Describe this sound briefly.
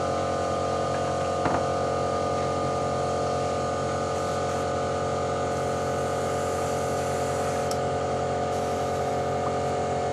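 Airbrush spraying paint in four short hissing bursts.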